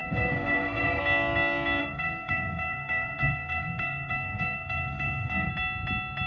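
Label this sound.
train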